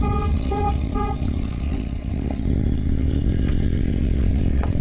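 A motor vehicle's engine running with a steady low rumble, while its horn toots in short, evenly spaced beeps about twice a second for the first second or so. After that the engine runs on alone.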